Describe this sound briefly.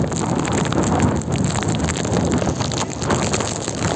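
Typhoon wind gusting in heavy rain, buffeting the phone's microphone with a low, uneven rumble.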